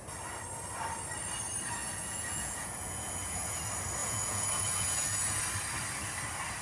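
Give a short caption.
Freight train of tank cars and boxcars rolling past on steel rails: a steady rumble of wheels on track, with high-pitched wheel squeal coming and going.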